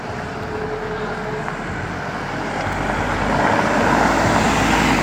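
A car driving past close by, its engine and tyre noise on the brick-paved street swelling to a peak about three and a half to four and a half seconds in and then fading away.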